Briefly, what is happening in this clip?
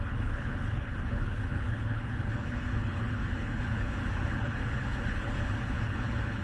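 Air Tractor 502XP's PT6A turboprop engine and propeller running steadily in flight, heard from inside the cockpit.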